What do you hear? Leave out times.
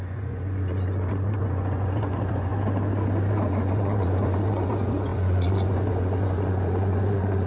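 Small crawler bulldozer's diesel engine running steadily under load as it pushes dirt and rock, with short clanks from the tracks and rocks.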